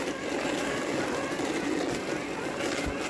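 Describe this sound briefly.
Landxcape battery robotic lawn mower running as it drives through wet weeds: a faint, wavering electric motor whine over a steady hiss, with scattered brief clicks and rustles.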